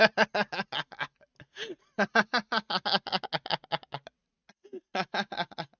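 A man laughing hard in three bursts of quick, rhythmic ha-ha pulses with short breaks between them.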